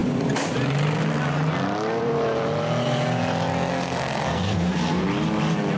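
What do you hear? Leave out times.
Engines of several speedway race cars lapping a dirt oval, their pitches overlapping and rising and falling as they accelerate and ease off through the bend.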